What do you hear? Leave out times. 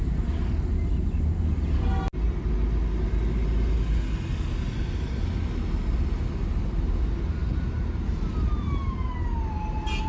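Camper van driving, a steady low rumble of engine and road noise.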